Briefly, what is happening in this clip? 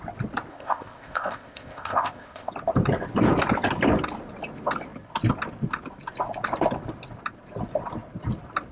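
Irregular clicks, knocks and rattles from inside a Nissan Frontier 4x4 pickup's cab as it crawls over a rough dirt-and-gravel trail, with tyres crunching on the stones.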